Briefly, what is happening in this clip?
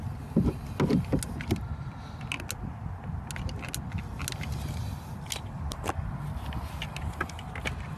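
Handling noise: irregular clicks and knocks over a low rumble.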